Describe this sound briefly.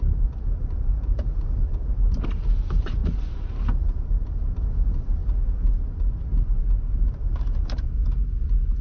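Car driving on the road: a steady low rumble of tyre and engine noise.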